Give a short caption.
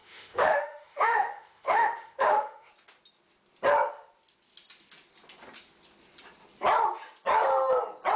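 Beagle barking, about fourteen loud barks in irregular runs with short pauses between.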